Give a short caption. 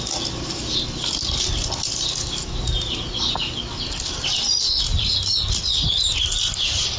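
Dry rattan strips rustling, clicking and scraping against one another as they are bent and woven by hand.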